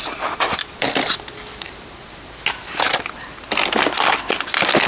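Small makeup containers (eyeshadow pots and compacts) clicking and clattering against each other and a plastic drawer as a hand moves them around. Sharp clicks come scattered at first and thicken into a busy clatter near the end.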